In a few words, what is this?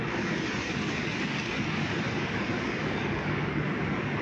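factory machinery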